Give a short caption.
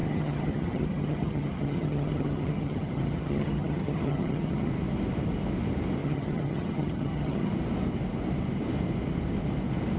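Interior cabin noise of an E3-series Shinkansen car running at speed: a steady, unbroken low rumble of wheels and track.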